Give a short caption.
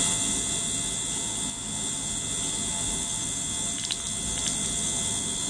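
Small ultrasonic cleaner running with a small circulation pump pushing water and air through tubing into the tank.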